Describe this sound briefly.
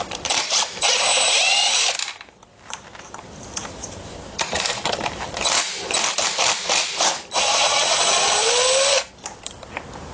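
Cordless power driver with a 13 mm socket running in three short spurts, each spinning up with a rising whine, as it loosens the bolts holding an e-bike's mid-drive motor in the frame. Clicks and rattles of the socket and bolts come between the spurts.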